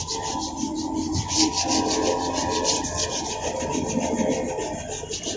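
Sandpaper rubbed by hand over a car's painted bumper in quick, even back-and-forth strokes, several a second. It is a scratchy rasping that sands down the old paint before the car is repainted.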